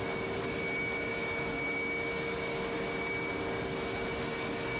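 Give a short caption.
Metal-cutting machine tool running steadily as it cuts the teeth of a large steel gear.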